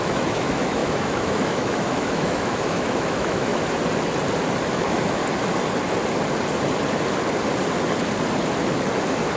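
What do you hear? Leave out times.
River rapids running high, fast water rushing over and around rocks in a steady, unbroken rush.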